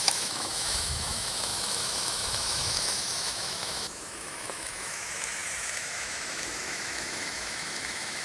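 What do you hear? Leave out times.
Food frying in a pan.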